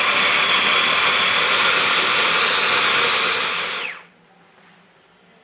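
Electric hand blender's motor driving the blade of its chopper-bowl attachment, coarsely chopping black olives, capers and anchovies in olive oil. It starts suddenly, runs steadily with a high whine for about four seconds, then its pitch falls as it winds down and stops.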